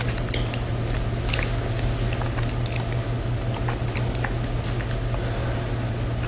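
A man's faint mouth noises, small scattered clicks and smacks, close to a phone's microphone, over a steady low hum.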